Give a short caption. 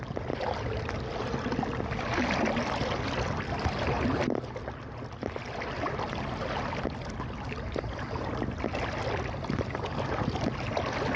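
Legs wading through a shallow river, the water sloshing and splashing with each stride.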